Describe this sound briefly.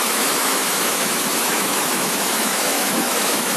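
Heavy rain pouring down, a steady, even hiss that does not let up.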